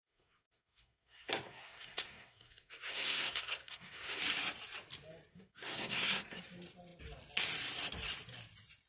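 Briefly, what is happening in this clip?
A knife paring and cutting through a fresh apple.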